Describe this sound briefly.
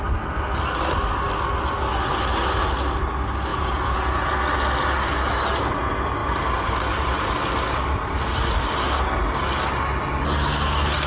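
1/16-scale RC Panzer IV tank driving over rough, rocky ground: its small gearbox motors whir and its tracks clatter and grind over stones.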